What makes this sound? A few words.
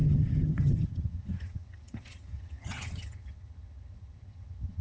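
handling noise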